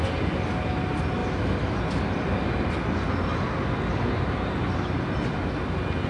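Suzuki A100's small two-stroke single-cylinder engine idling steadily.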